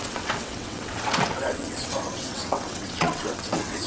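Frozen chicken fried rice sizzling in a hot wok while a spatula stirs it, with short scrapes and clicks of the spatula against the pan scattered through the steady sizzle.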